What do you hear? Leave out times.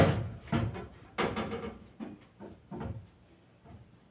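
Irregular knocks and clunks of a breaker panel door and switch being handled.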